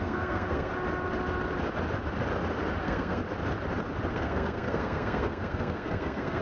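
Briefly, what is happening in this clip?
Passenger train running at speed, heard from an open window alongside the coaches: a steady rumble of wheels on the rails mixed with the rush of wind.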